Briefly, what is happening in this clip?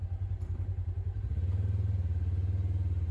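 Side-by-side UTV engine running at idle.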